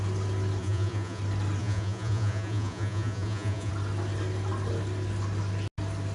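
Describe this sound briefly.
Reef aquarium equipment running: a steady low hum from the pumps, with water trickling and flowing.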